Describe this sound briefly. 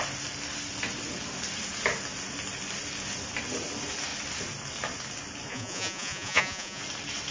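Chopped tomatoes and shallots sizzling in sesame oil in a clay pot, stirred with a wooden spatula that knocks and scrapes against the pot now and then. The sizzle slowly dies down as the wet tomatoes cool the oil.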